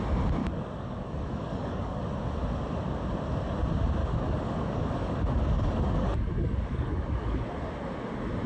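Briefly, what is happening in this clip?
Heavy hurricane-swell surf breaking, a continuous rush of water with wind buffeting the microphone in gusty low rumbles.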